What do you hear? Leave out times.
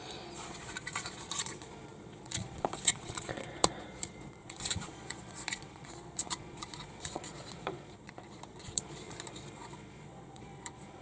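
Small plastic building-brick model handled in the fingers: scattered light clicks and taps of plastic.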